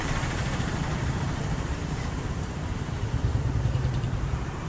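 Steady low rumble with an even hiss above it, background noise like road traffic.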